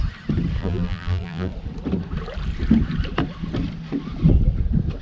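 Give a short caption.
Gusty wind rumbling on the microphone and water noise around a small fishing boat, with a few sharp knocks and clicks.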